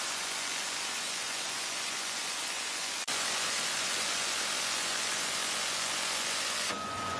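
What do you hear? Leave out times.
Military helicopter in flight heard from inside the cabin: a steady turbine whine over rotor rumble. It alternates, at sudden cuts, with stretches of even rushing noise where the whine drops out.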